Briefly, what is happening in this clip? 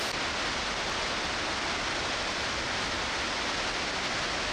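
Snoqualmie Falls in flood, a steady, loud rush of water pouring over the falls and churning in the river below, with the river near major flood stage.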